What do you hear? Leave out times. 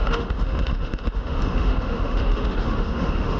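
Wind rushing over the microphone and tyre noise from a road bike ridden at speed: a loud, steady rush with a deep rumble.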